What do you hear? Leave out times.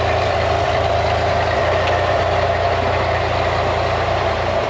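Rock crawler buggy's engine working under load as it climbs a steep, twisting rock chute, the engine note rising and falling with the throttle, over a steady whine.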